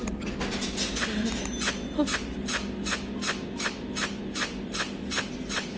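TIG torch pulse spot-welding two overlapped steel utility-knife blades: a rapid, even series of sharp arc snaps, about three a second, starting about a second in.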